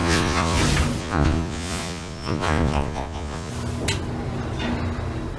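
Elevator car door (single-speed) sliding shut and closing with a knock about one and a half seconds in, then a second knock about a second later. A faint steady low hum follows.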